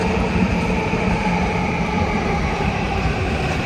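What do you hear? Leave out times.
Electric train at the station: a motor whine that slowly falls in pitch as the train slows.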